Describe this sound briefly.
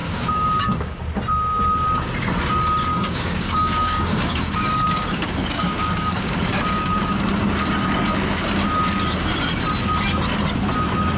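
Caterpillar 349E excavator's diesel engine running steadily under hydraulic work.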